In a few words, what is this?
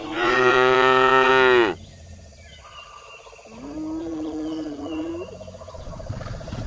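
cow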